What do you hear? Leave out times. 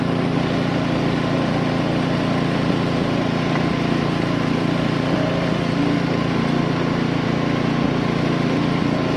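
Portable motorized winch powered by an 8 HP ex-snowblower engine running steadily as it winds in its steel cable, dragging a log.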